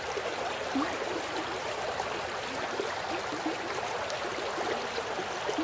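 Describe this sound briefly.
Steady, even rushing noise with no breaks, of the kind running water or a stream makes.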